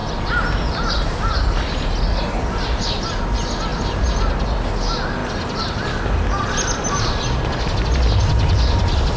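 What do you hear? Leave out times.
Birds chirping outdoors.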